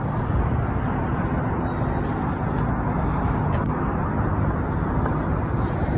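A steady, even low rumble with no distinct events.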